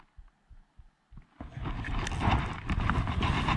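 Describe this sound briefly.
Soft, low handling thumps.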